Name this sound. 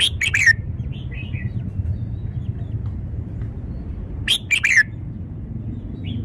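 bulbul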